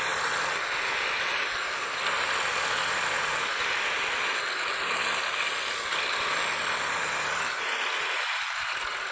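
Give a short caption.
Vertical milling machine running.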